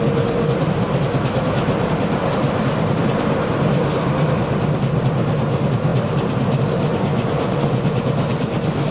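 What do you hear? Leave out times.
Tram running along its track: a steady rumble of wheels and traction gear with rail clatter.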